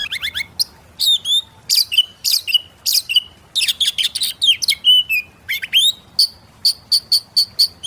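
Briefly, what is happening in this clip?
Oriental magpie-robin singing.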